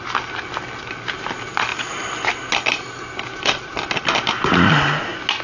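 Paper insert cards and a plastic 4K disc case being handled: scattered small clicks and taps, with a short rustling scrape about four and a half seconds in.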